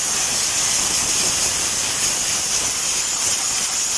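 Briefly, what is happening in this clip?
Spray gun hissing steadily as it sprays gasoline over the engine's wiring and the newly fitted oil pressure sensor's connector to wash off oil.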